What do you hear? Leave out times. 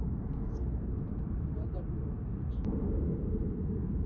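Airliner cabin noise: a loud, steady low rumble of engines and airflow heard from inside the passenger cabin.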